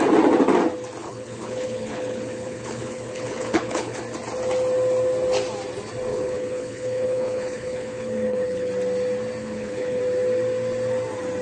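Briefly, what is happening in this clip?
Upright vacuum cleaner running steadily as it sucks up shredded paper and confetti from a shaggy rug.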